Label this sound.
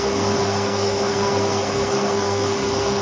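washing machine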